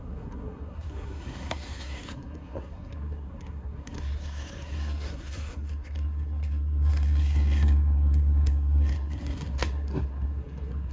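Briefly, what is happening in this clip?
A utility knife cutting and slitting packing tape and plastic wrap on a cardboard parcel, in several scratchy stretches with tearing and scraping.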